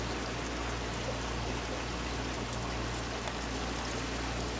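Steady rushing hiss with a low steady hum beneath it, unchanged throughout, and one faint sharp click about three and a half seconds in.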